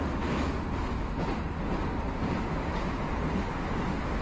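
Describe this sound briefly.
Keisei Line commuter train running along the track, heard from inside the carriage.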